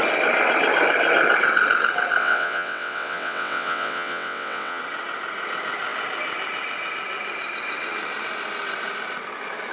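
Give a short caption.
Simulated diesel truck engine sound from a radio-controlled scale semi-truck's sound module, running steadily as the truck is driven and manoeuvred.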